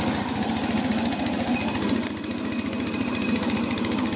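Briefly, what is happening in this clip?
Small engine running steadily.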